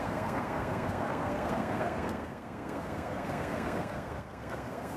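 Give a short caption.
Busy city street ambience: a steady wash of passers-by talking mixed with traffic noise.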